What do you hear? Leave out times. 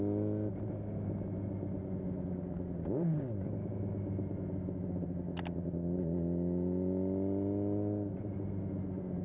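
2008 Yamaha FZ6 Fazer's inline-four running through a free-flowing custom exhaust.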